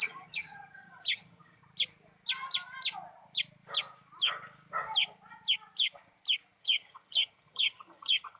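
Caged kutilang sutra, a bulbul, calling over and over in sharp downward-sweeping notes, about two a second, with lower chattering notes mixed in during the first half.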